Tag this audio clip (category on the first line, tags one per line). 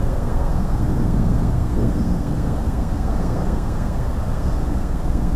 Soundscapes > Nature
data-to-sound
field-recording
soundscape
artistic-intervention
weather-data
modified-soundscape
Dendrophone
alice-holt-forest
nature
natural-soundscape
raspberry-pi
phenological-recording
sound-installation